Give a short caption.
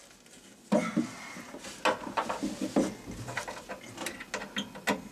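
A series of clicks and knocks.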